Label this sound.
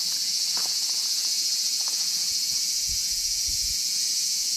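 insects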